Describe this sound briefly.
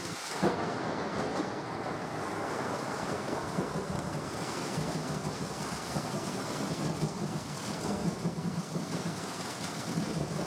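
Heavy thunderstorm: steady rain with long, rolling rumbles of thunder that swell and fade.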